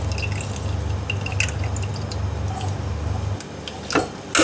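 Lemon squeezed by hand through a small steel strainer, its juice dripping faintly into a steel pot. Near the end, a few sharp metal clinks as the strainer knocks against the pot.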